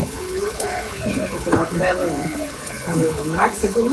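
Women's voices talking, with hot oil sizzling around battered fritters deep-frying in a pan.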